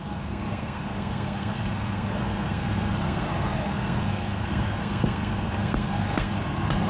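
A steady background hiss with a low hum, then, from about five seconds in, sharp knocks about twice a second: hand chopping and knocking of a machete blade and a wooden block against a wooden stump.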